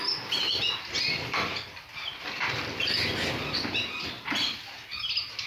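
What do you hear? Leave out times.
Small cage songbirds bathing together in a shallow water dish: repeated short flurries of fluttering wings and splashing, with brief high chirps between them.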